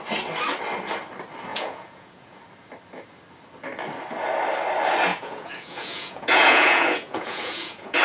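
A person blowing hard into a large latex balloon: about four rushes of breath, each lasting about a second, with short breaths taken between them.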